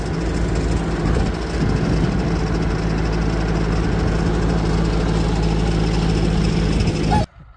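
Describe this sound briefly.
Heavy-machinery diesel engine running steadily.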